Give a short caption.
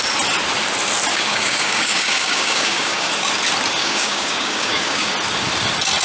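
Surface ski lift's haul rope running over the sheave wheels of a line tower.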